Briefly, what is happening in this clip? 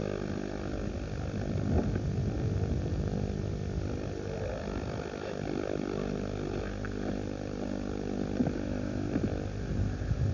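Engine of a moving car droning steadily, with road and tyre rumble underneath.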